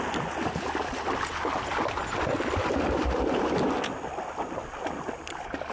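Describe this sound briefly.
Water splashing and trickling as a Shetland Sheepdog and other dogs wade and run through shallow lake water, in irregular splashes.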